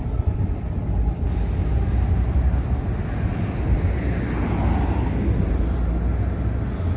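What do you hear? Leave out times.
Low rumble of vehicle engines and street traffic.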